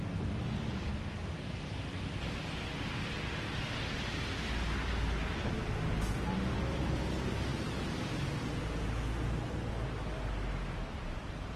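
Heavy rain falling, a steady hiss with a low rumble underneath; the hiss swells for a few seconds around the middle.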